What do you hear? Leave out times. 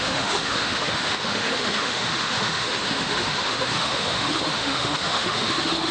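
Steady rushing of a shallow stream.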